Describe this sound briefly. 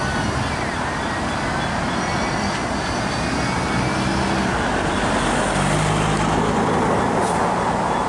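GBRf Class 66 diesel-electric locomotive with its two-stroke V12 engine running, mixed with road traffic noise.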